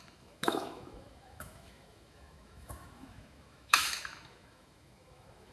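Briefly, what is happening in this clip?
A jai alai pelota smacking against the fronton's front wall and concrete floor in a rally. There are about nine sharp cracks, unevenly spaced, each ringing briefly off the walls.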